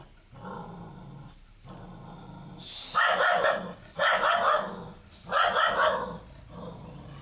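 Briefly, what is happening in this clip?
A dog barking repeatedly at a strange puppy, in single barks and quick runs of two or three with short pauses between, a warning at the newcomer.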